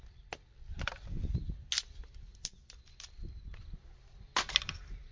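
A small hatchet chopping into a thin wooden board to split off kindling: sharp wooden knocks, about two a second at first, then irregular. There is a splintering crackle about a second in, and the loudest few strikes come close together near the end.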